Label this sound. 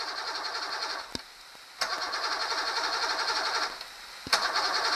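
outboard motor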